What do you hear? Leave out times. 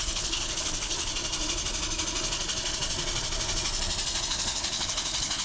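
Homemade steam motorcycle's steam engine running at speed.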